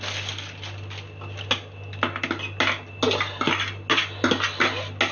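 A spoon tapping and scraping inside a plastic tub as a wet spinach-and-egg mixture is scraped out onto baking paper. It makes a run of irregular sharp clicks, closer together in the second half, over a steady low hum.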